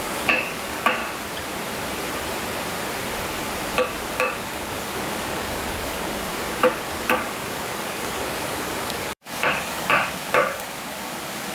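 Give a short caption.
A hammer driving nails into wood.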